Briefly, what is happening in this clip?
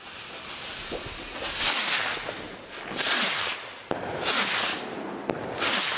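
Nico Starburst Symphony ball-headed skyrockets launched one after another: a hiss of burning fuses and motors.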